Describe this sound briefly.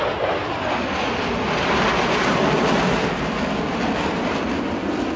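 An airplane flying past.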